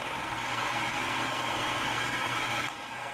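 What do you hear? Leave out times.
Food processor running, its blade chopping up soft avocado halves.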